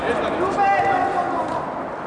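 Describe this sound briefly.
Players shouting across an indoor five-a-side football pitch.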